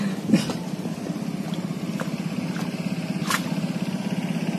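An idling engine hums steadily with an even pulse. A short sound with a falling pitch comes right at the start, and a sharp click about three and a half seconds in.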